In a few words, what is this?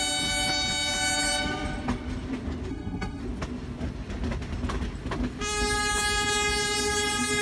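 train horn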